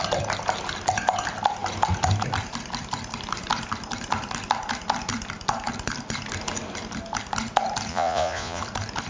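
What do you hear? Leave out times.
Egg yolks, warm butter and sugar being mixed by hand in a bowl: a utensil clicks and scrapes rapidly and continuously against the bowl.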